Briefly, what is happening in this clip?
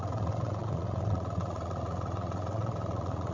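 A tractor engine running steadily with a low, knocking hum.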